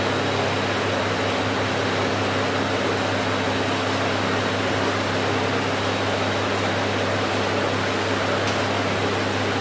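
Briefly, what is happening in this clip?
Steady electric motor hum with a constant rush of moving air, unchanging throughout.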